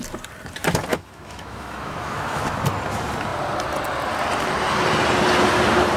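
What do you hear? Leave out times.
A car engine is switched off with the ignition key.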